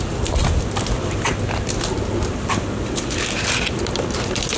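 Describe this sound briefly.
Plastic protective wrap being peeled off a stainless steel worktop and crumpled: an irregular crinkling and crackling.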